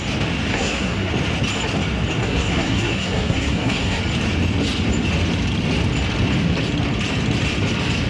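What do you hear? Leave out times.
Passenger train running at speed on its rails, heard from an open carriage window: a steady rattle and rush of wheels on track.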